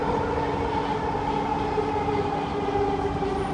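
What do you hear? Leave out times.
Kawasaki–CSR Sifang C151A metro train heard from inside the carriage: steady running rumble with the traction motors' whine slowly falling in pitch as the train slows.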